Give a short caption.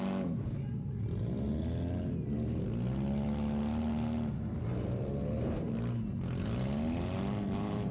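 Demolition derby car engine heard from inside the cab, revving up and falling back again and again as the driver accelerates, lifts off, and accelerates again.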